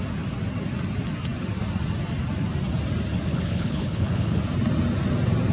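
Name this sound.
background noise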